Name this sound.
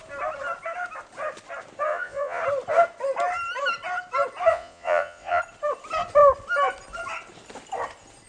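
beagles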